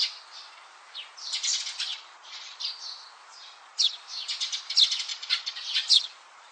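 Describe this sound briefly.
Small birds chirping outdoors.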